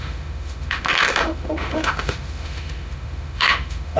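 Hands working slime and handling a plastic container: two short bursts of crackly clicks, about a second in and again near the end, with softer squishing sounds between.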